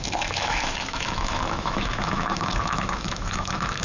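Just-boiled water poured in a steady thin stream from a glass-and-steel electric kettle into a plastic measuring jug, splashing as the jug fills. A light tap right at the start.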